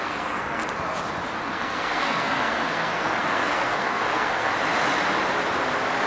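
Steady town-street background noise, a hiss of traffic and air, growing a little louder about one and a half seconds in, with a few faint clicks about half a second in.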